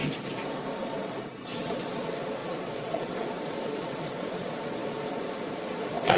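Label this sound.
water tap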